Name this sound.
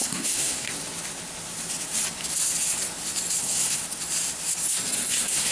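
glove handling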